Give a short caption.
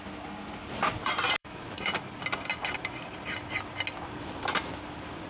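Light clinks and knocks of kitchen utensils against dishes, about a dozen short sharp strikes in irregular clusters.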